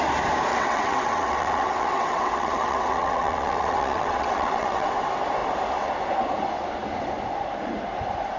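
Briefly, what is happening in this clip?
A two-car Class 150 Sprinter diesel multiple unit passing through the station. Its diesel engines and wheels on the rails run loud and steady.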